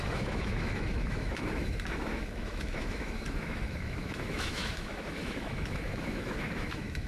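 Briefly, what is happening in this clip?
Mountain bike descending a dirt trail at speed: wind buffeting the camera microphone and tires rolling over the ground.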